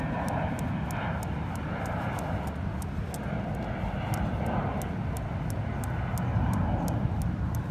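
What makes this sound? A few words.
jump rope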